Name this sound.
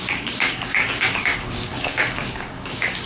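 spray bottle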